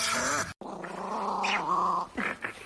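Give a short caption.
Small white dog growling in long, drawn-out vocal stretches that waver up and down in pitch, with teeth bared.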